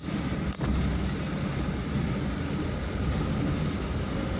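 A vehicle driving along a rough dirt track: steady engine and road noise, heaviest in the low end, with two sharp knocks in the first second.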